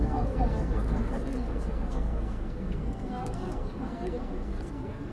Court-St.-Étienne, Belgique - En attendant le train
Students waiting for the train in the small town of Court-St-Etienne, a friday evening.